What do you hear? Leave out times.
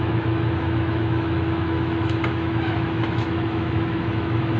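Steady room noise: a constant hum and hiss with one faint unchanging tone, like a fan running, and a few light clicks.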